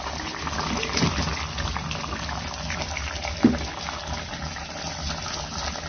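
Curry boiling hard in a kadai, bubbling and spluttering steadily over a low rumble. A soft knock sounds about three and a half seconds in.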